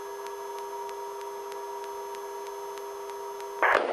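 Helicopter in flight heard from the cockpit: a steady whine of several even tones over a faint hiss. Near the end it is cut by a short burst of radio voice.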